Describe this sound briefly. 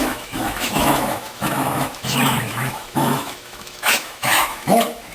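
Two dogs play-fighting, growling and snarling in a rapid series of short bursts.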